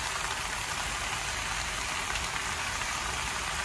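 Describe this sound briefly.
Rayo saag (mustard greens) sizzling in hot mustard oil in a frying pan: a loud, steady hiss that starts suddenly as the wet leaves hit the oil.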